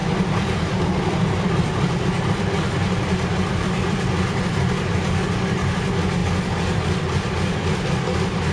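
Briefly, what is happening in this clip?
Light tank's engine idling steadily, a continuous low mechanical running with no change in speed.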